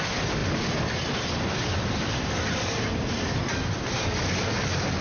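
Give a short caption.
Double-stack intermodal freight train's well cars rolling past: a loud, steady rumble of steel wheels on rail with repeated clickety-clack over the rail joints.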